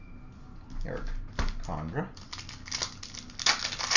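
Wrapper of a pack of hockey cards crinkling and tearing as it is ripped open, the crackle starting about halfway through and loudest near the end.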